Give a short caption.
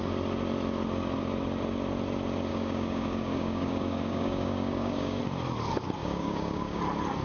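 Go-kart engine at full throttle, heard from the driver's seat.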